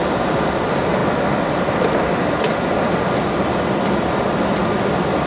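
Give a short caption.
Steady engine and road drone of a truck heard from inside its cab while driving.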